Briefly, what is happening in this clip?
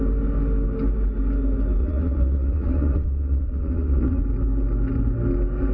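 Mitsubishi Lancer Evolution X race car's turbocharged four-cylinder engine heard from inside the cockpit at racing speed, its pitch climbing and dropping back again and again as it accelerates and lifts around the track, over a heavy low rumble.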